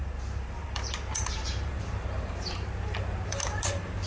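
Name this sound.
wrench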